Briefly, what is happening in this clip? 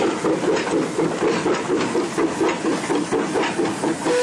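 Industrial steam locomotive working a train of coal wagons, its exhaust beating fast and evenly with a hiss of steam.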